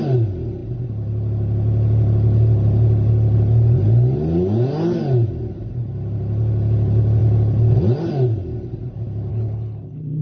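Yamaha MT-09 Tracer's 847 cc inline-three engine through its stock exhaust silencer, idling steadily with three quick throttle blips: a rev dropping back to idle right at the start, a longer rise and fall about four to five seconds in, and a shorter one about eight seconds in.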